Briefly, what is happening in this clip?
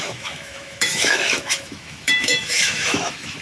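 A metal utensil scraping and clinking against a metal cooking pot in irregular strokes, some of them leaving a short metallic ring.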